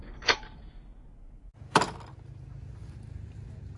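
Sharp metallic clicks from a shotgun being handled: a small click about half a second in, then a louder, sharper crack with a brief ring at about two seconds.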